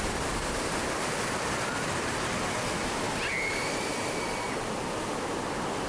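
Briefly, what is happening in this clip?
Small surf breaking over lava rocks and washing up the shore: a steady, even rush.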